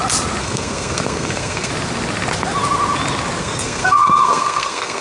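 Common loons giving wavering tremolo calls across the lake: one trails off just after the start, a weaker one comes in the middle and a louder one about four seconds in. A few sharp clicks sound between them.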